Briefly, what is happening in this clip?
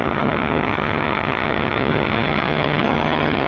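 Lockheed C-130 Hercules taking off, its four turboprop engines at full power and growing steadily louder as it comes nearer, with a faint high whine over the noise.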